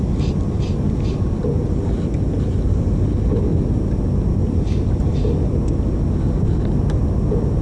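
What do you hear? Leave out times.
Spinning reel being cranked to retrieve a lure, heard as short runs of faint rapid clicking, several times, over a steady low rumble.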